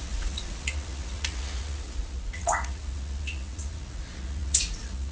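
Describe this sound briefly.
Water dripping and small wet splashes as a toothbrush is pulled out of a clogged washbasin full of murky standing water.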